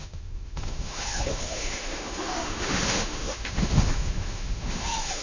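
A tent door zipper drawn in a long pull, its pitch rising and falling as the pull speeds up and slows, then drawn again briefly near the end. Underneath is the low rumble of strong wind on the microphone, gusting hardest about three and a half seconds in.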